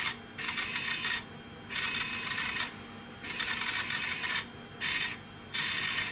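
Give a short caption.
Small AC servo motor and reduction gear train of a Sperry aircraft gyro amplifier base, whirring in about eight short bursts that start and stop. Each burst is the servo loop driving its synchros to follow the external synchro transmitter as it is turned by hand, and the loop tracks quickly and settles.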